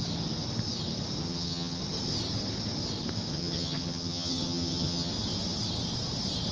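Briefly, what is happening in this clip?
Steady high-pitched insect chorus with a slight wavering pulse.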